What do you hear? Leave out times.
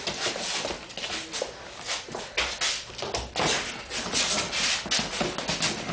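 Boxing gloves landing in quick, irregular hits during sparring, with vocal grunts and cries between the blows.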